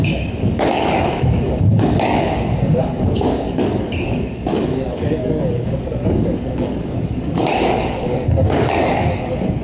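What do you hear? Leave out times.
A squash rally.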